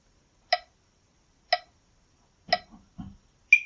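Metronome ticking about once a second, each tick a short pitched click. Near the end a differently pitched accented beat sounds, marking the sixth beat, where the breath switches from out to in.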